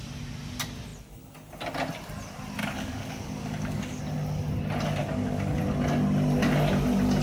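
Linde L14i electric pallet stacker being driven by its tiller: the electric drive gives a steady low hum that grows louder toward the end, with a few sharp clicks along the way.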